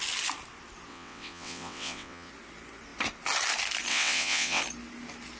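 Plastic packaging and a clear bag of bolts crinkling and rustling as the parts of a TV wall-mount bracket are handled in their box: a brief rustle near the start, then a longer spell of crinkling around the middle.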